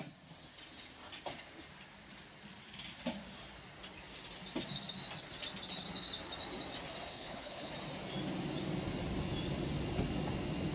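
LNER Azuma train running past along the platform, its wheels knocking over rail joints a few times, with a high hiss or squeal from the wheels and rails. It gets louder about halfway through, and a low rumble builds near the end before the sound cuts off suddenly.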